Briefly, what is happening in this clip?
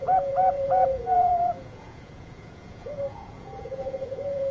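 Bangkok-type zebra doves cooing.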